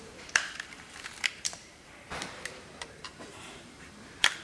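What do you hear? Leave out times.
Irregular sharp clicks and knocks, about half a dozen.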